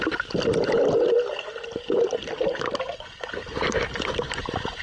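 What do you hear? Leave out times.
Pool water churning and sloshing against an action camera's waterproof housing as a swimmer swims with it, heard from inside the sealed housing with the camera mostly underwater.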